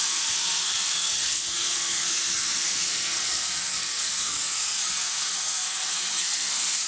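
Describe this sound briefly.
Automatic wood spindle turning lathe running, its cutters shaving a spinning wooden chair-spindle blank with a steady high-pitched hiss and whine.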